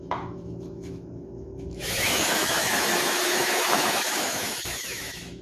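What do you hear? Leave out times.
Corded electric drill boring holes through the thin side wall of a plastic flowerpot.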